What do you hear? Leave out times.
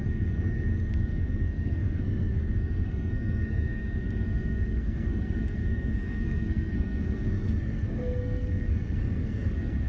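Airbus A330-300 jet engines at takeoff thrust, heard from inside the cabin beside the wing: a steady loud roar with a high whine over heavy runway rumble.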